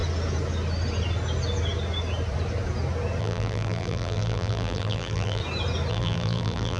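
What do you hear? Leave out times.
Small songbirds chirping and singing in short high phrases over a steady low rumble.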